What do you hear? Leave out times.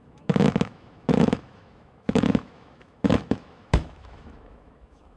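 Daytime fireworks display.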